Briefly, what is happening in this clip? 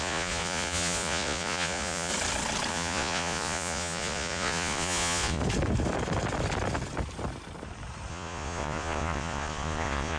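Camper van on the move: engine and road noise.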